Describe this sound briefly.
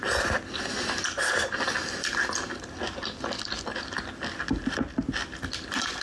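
Close-up eating of raw shrimp in chili marinade: irregular crunches and clicks of biting and chewing, mixed with the crackle of shells being pulled apart by hand.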